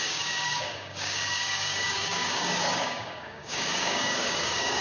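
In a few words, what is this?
power tool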